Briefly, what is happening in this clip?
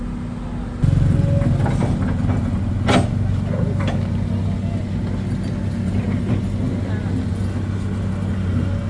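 Hydraulic excavator's diesel engine running.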